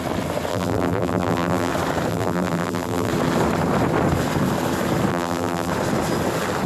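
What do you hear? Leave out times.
Light helicopter with a two-blade main rotor running at take-off power, lifting off the pad and flying away.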